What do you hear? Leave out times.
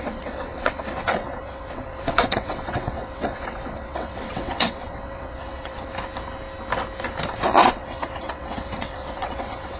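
Hands unpacking a toy from its cardboard box and clear plastic bag.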